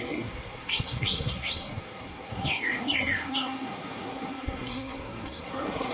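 Small bird chirping: quick runs of three or four short, high chirps that slide down in pitch, repeated every second or two.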